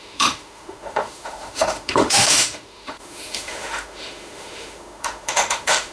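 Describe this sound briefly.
Metal hardware handled on a wooden desktop: a steel carriage bolt, washer, wing nut and metal lamp bracket clink and knock.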